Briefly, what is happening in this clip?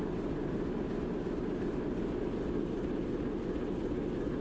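Diesel shunter engine idling steadily beside a stationary steam locomotive, a deep even drone.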